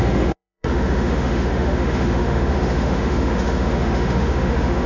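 Sailboat's inboard engine running steadily under way in calm water, a low, even drone with a fine regular beat. The sound cuts out completely for a moment about half a second in, then the same drone resumes.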